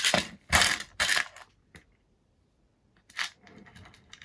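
Small metal screws being handled and clattering on a wooden workbench: three short bursts of clatter in the first second and a half, then a few faint clicks near the end.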